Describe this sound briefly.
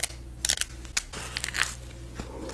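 Ice cream being scooped from a cardboard tub and pushed into a crisp bubble waffle: scraping, crackling and scattered sharp clicks, close to the microphone.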